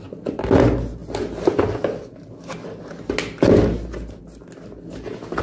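Clear plastic wrapper being pulled off a cardboard product box, crinkling as it is handled, with two sharper knocks of the box, about half a second in and near three and a half seconds in.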